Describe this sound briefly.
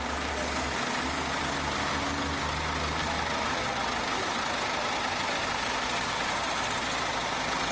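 A classic car's engine idling close by, with a steady low tone.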